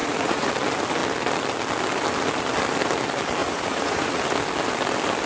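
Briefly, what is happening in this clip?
Heavy rain falling steadily, drumming on an umbrella overhead and splashing on the paved road.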